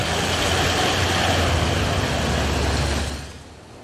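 Toyota Land Cruiser SUV driving, a steady engine hum under road and wind noise that fades out just before the end.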